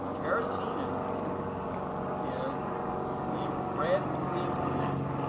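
A distant engine droning with a steady low hum that grows louder toward the end, under a few faint voice sounds.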